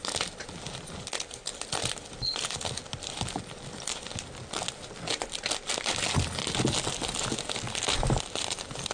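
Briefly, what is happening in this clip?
Blocks of crunchy gym chalk being broken apart and crushed by hand in loose chalk powder.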